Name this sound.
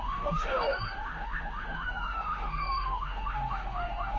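siren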